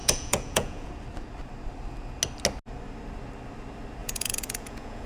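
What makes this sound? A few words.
hammer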